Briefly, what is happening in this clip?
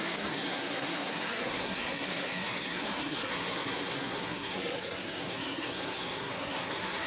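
V Agro Tech arecanut dehusker running steadily, its rotor stripping the husks off areca nuts: a loud, even mechanical din over a constant low hum.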